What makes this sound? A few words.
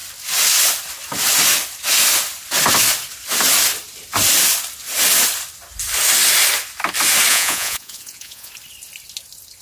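broom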